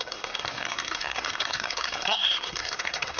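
Audience applauding, a steady patter of many hands clapping, with a brief shout about two seconds in.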